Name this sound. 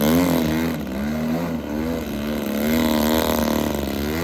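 model aircraft engine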